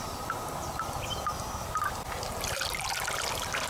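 River water splashing and trickling as a freshwater mussel shell is dipped and rinsed at the water's edge, starting about two-thirds of the way in. Before that, faint short high notes repeat about twice a second.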